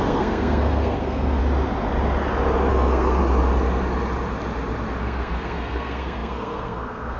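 Road traffic noise: a motor vehicle going by, loudest in the first half and fading away through the second.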